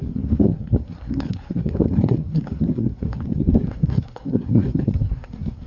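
Footsteps on a dirt bush track, close to the microphone, with a steady walking rhythm of about two steps a second.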